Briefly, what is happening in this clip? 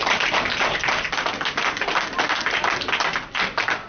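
Audience applauding, many hands clapping at once.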